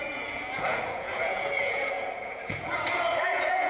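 Indistinct players' voices calling out in a reverberant indoor hall during a five-a-side football game. A ball thuds off a foot about two and a half seconds in, with a lighter knock about a second in.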